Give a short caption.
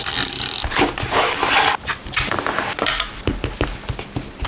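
Close-miked paper and washi tape being handled for a journal collage: tape peeled and torn, and pieces rubbed flat onto the page with the fingers. The sound comes in long scratchy rubbing stretches.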